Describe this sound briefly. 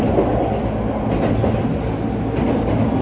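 ET127-series electric train running along the line, heard from inside the carriage: steady running noise of the wheels on the rails.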